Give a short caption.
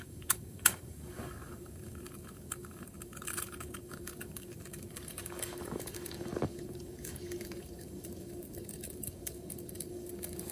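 Twig kindling burning in a small portable steel fire box: sparse crackles and pops over a low steady background.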